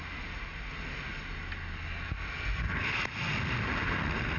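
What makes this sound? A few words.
wind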